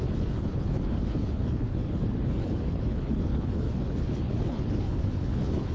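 Car driving along a road: a steady low rumble of tyre and road noise.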